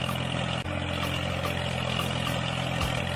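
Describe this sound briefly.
Steady engine-like running sound.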